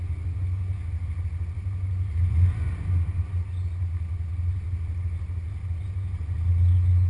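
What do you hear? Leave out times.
1974 VW Beetle's 1600cc air-cooled flat-four engine idling.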